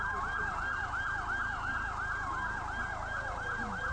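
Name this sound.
siren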